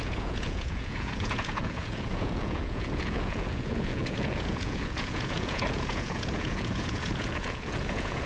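Wind buffeting an action camera's microphone while a Commencal Meta HT hardtail mountain bike rides over rough trail, with frequent small clicks and rattles from the bike throughout.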